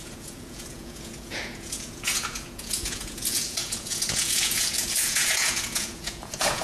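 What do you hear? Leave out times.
Dry, papery onion skin crackling and rustling as it is peeled off a halved onion by hand, together with the first layer and its thin membrane.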